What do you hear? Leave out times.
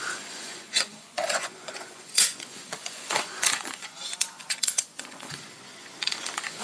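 Scattered plastic clicks and taps with fabric rustling from a toy car's remote control being handled on bedding.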